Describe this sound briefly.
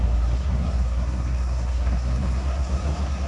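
Long-reach excavator's diesel engine running steadily as it works, with a few sharp knocks from the machine.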